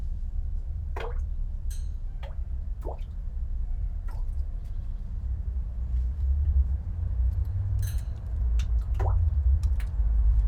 poems garden, Via Pasquale Besenghi, Trieste, Italy - abandoned well
small stones and dry leaves falling into forgotten well